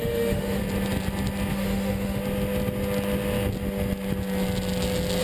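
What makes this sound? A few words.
motorcycle engine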